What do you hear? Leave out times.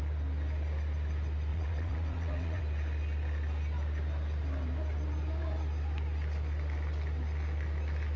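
Steady low drone of a train standing at the platform, its engine running without let-up.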